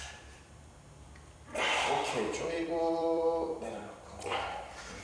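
Men straining through a heavy set of barbell curls, giving effortful groans that start about one and a half seconds in. One long, steady groan is held just past the middle, followed by fainter straining sounds.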